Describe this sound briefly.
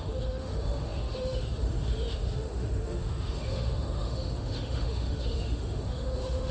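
Outdoor ambience: many small birds chirping in quick short calls over a steady low background noise.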